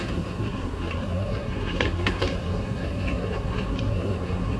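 Close-miked eating sounds: scattered soft clicks and smacks as food is chewed and picked from a seafood boil with the fingers, a cluster of them around the middle, over a steady faint hum.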